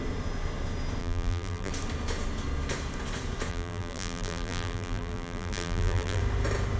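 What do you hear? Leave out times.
Cabin ride noise of a Scania battery-electric bus on the move.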